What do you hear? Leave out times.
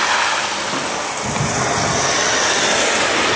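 Ford Ranger Wildtrak pickup driving: a low engine hum under a steady rushing of tyre and wind noise.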